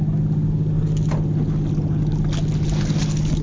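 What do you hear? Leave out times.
Boat engine running steadily, a low even hum.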